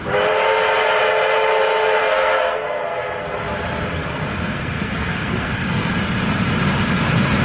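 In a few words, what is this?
steam train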